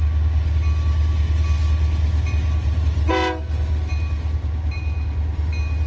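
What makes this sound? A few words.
train horn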